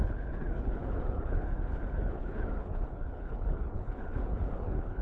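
Motorcycle running at road speed, a steady engine rumble mixed with wind rushing over the microphone, with a thin wavering whine above it.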